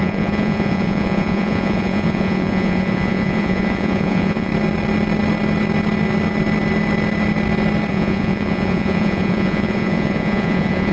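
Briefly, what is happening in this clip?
Steady, unchanging mechanical drone: a strong low hum with a few faint, steady whining tones above it.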